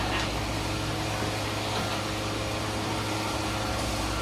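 Steady hum of running machinery in a peanut oil pressing workshop, with a few light clinks just after the start and near the end.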